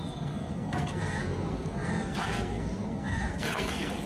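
Crows cawing: a string of short calls repeated every second or so.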